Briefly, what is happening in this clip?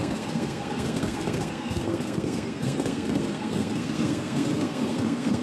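Ride-on miniature railway train running along its track, heard from a passenger car: a steady rumble of wheels on rail with frequent small clicks, and a faint steady whine through much of it.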